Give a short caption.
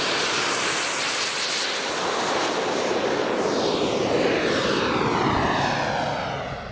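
Small gas turbine engine of a Super Scorpion RC jet.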